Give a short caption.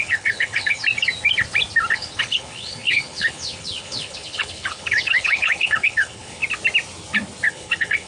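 Yellow-vented bulbul, a young female by the uploader's account, calling in long runs of short, quickly repeated chattering notes broken by brief pauses.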